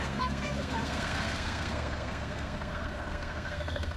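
Steady wind rumble and road noise from a moving e-trike, with a few faint, brief voices in the background.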